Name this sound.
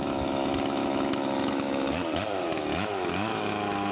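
chainsaw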